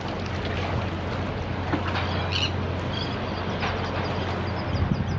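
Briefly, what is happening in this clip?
Steady low drone of a boat engine with wind on the microphone, and a few short bird chirps over it.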